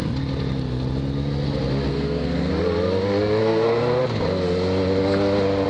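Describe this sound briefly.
Yamaha XJ6 600 cc inline-four with a de-baffled exhaust, heard from the saddle while riding in traffic: the engine note climbs and eases off several times as the throttle is opened and closed.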